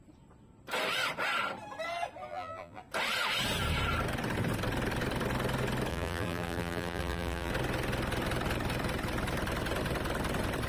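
A chicken clucks about a second in; then, about three seconds in, an Isuzu 4BC2 four-cylinder diesel starts up and settles into a loud, steady idle on its fresh oil.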